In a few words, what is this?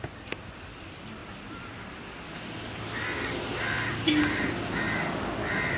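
crow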